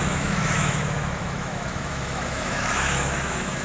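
Street traffic with motorbikes passing close by, one after another. A steady low engine hum swells as each goes past, about a second in and again about three seconds in.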